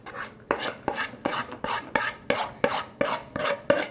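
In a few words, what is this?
pan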